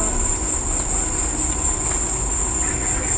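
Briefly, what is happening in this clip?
Night insects trilling in one steady, high-pitched drone, over a low rumble.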